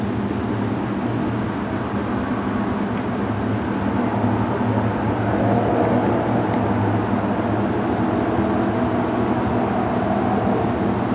Soundscapes > Urban
Sound collage of a man yelling in a parking lot, provoked by our magickal order's cursed Talisman. Metadata collections and dithering options explored in Audacity. Recorded around 8pm in an Urban landscape. ALL sounds original source. and glory to all the world. glory to the wretch and the begger. glory to the pull; and the lever. Combinations of recordings from hidden video audio. In this way, a short span of time folds in over itself.